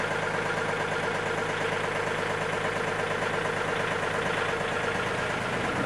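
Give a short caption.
Yanmar CT226 crawler tractor's diesel engine idling steadily.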